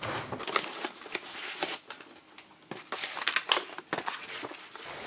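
Cardboard packaging rustling and scraping, with scattered light knocks and clicks, as a boxed desktop laser cutter is lifted out of its carton.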